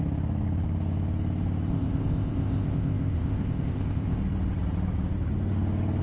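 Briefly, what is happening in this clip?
V-twin motorcycle engine running under way with wind rushing over the microphone.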